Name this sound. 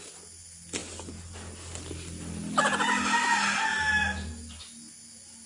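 rooster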